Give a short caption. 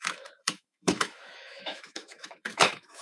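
Irregular sharp clicks and knocks of hands handling a Framework laptop's chassis and keyboard cover, about a dozen taps at uneven spacing.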